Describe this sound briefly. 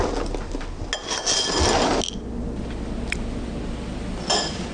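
Dry cereal pouring and rattling into a ceramic bowl, with clinks against the bowl.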